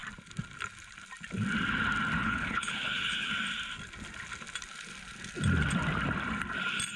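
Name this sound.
scuba regulator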